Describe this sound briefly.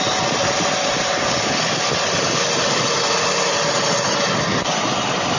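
Bandsaw cutting curves in pine boards: the blade rasps steadily through the wood over the hum of the running saw, and the cutting noise swells and eases several times as pieces are fed through.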